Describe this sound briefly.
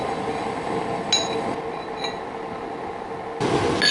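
A few light metallic clinks as small steel parts are handled.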